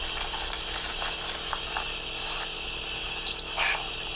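Rustling of leaves and twigs and footsteps as people push through brush on foot, over a steady high-pitched hiss of night insects.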